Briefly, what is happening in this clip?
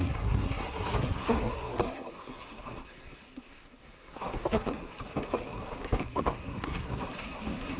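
Mountain bike riding fast down a dirt forest singletrack: tyres rolling over earth and roots, with the bike rattling and knocking over bumps and wind rushing on the microphone.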